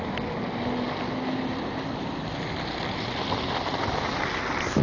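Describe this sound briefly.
City street ambience after a heavy snowfall.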